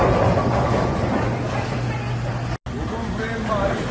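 Bowling alley din: a steady low rumble of balls rolling on the lanes and the pin machinery, with people talking over it. The sound drops out for an instant about three-quarters of the way through.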